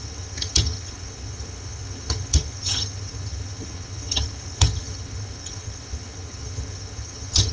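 Small side-cutter snips clicking as they nick and cut heat-shrink tubing on a battery lead: a handful of short, sharp clicks spread out every second or two, the loudest near the end.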